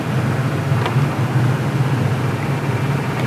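A3 thermal laminator running, its rollers drawing in a business card in a laminating pouch: a low steady hum with a faint tick or two.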